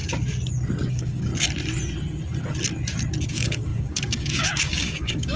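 Newborn kittens suckling at the mother cat's teats: faint quick wet clicks and smacks, with a few thin high squeaks near the end.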